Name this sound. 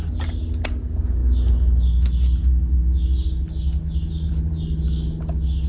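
screwdriver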